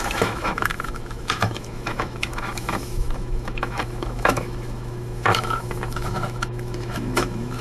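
Scattered small clicks and rattles of hands handling a plastic USB cable tester and USB cable plugs, with one sharper click about five and a half seconds in.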